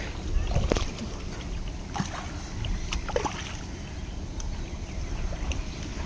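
Outdoor ambience of steady wind noise on the microphone, with light water sloshing in a shallow ditch and a few faint clicks and splashes.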